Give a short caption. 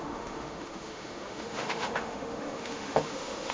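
Steady quiet background noise.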